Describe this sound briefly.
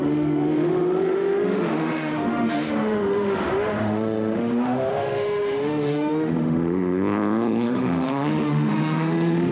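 Engines of GT and touring race cars at racing revs, more than one heard at once. The pitch climbs and drops again and again as the cars accelerate, change gear and brake.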